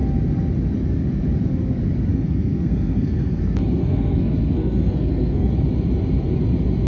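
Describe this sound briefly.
Steady low rumble of jet engines and rushing air heard inside a passenger airliner's cabin in flight.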